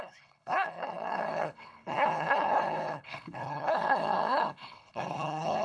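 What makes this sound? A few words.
dog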